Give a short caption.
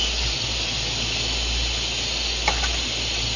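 Farmyard ambience: insects droning steadily and chickens clucking, with a few sharp knocks.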